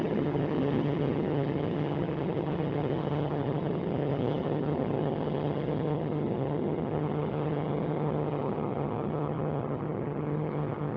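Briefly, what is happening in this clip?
Jet airliner engines: a whine rises in pitch.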